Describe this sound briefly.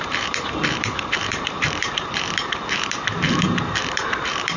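Vintage Citizen pocket watch being wound at the crown.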